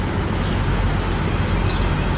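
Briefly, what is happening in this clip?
Steady outdoor background noise with a low rumble and no distinct events.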